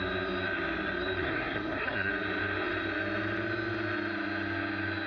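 Multirotor drone's electric motors and propellers heard close up from the onboard camera: a loud, steady multi-tone whine, its pitch shifting slightly around the middle.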